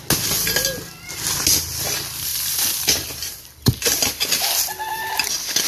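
Hand hoe chopping into dry ground to loosen the soil, about four sharp strikes at uneven intervals. A few short pitched calls sound in the background.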